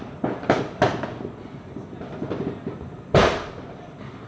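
Firecrackers going off: a quick string of sharp bangs in the first second or so, then the loudest single bang about three and a half seconds in.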